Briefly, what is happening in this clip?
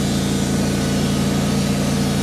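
Engine of a Wood-Mizer LT15 wide portable sawmill running steadily.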